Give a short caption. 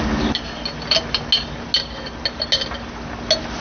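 Cooking sounds: a steady hiss of liquid in a pot, with scattered clinks and knocks of utensils against pots and dishes. The sound changes abruptly a few times.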